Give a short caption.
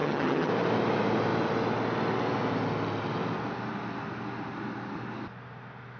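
The Big A 2800 floater's turbocharged 8.3-litre straight-six Cummins diesel comes up to speed as the machine pulls away under load, puffing black smoke.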